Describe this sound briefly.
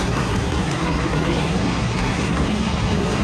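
Footsteps on paved street, short irregular taps over a steady low city hum, with faint distant voices.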